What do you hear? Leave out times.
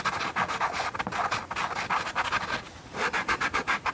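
Coloured pencil scratching on drawing paper in quick, short strokes.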